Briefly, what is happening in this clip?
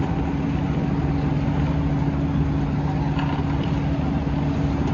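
Asphalt finisher's engine running steadily, with occasional scrapes and knocks of rakes and shovels working the asphalt.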